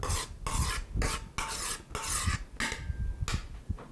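A spoon scraping a thick cream mixture out of a bowl into a glass dessert bowl, in a series of short scrapes about half a second apart.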